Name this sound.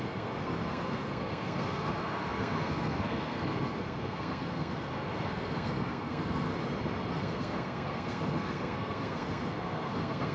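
freight train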